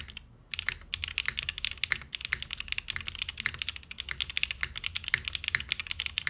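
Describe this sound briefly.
Rapid, continuous typing on a Kage top-mount mechanical keyboard with a polycarbonate plate, Krytox-lubed linear BCP switches (Cherry top housing, cream stem, Gateron X bottom housing) and GMK keycaps. Dense keystrokes throughout.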